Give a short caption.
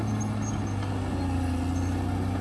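Caterpillar D6R XL bulldozer's diesel engine working hard as the dozer pushes earth, its pitch rising and falling again and again as the load comes on and off.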